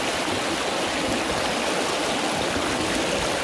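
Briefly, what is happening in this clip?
Shallow river flowing steadily over a gravel and stone bed.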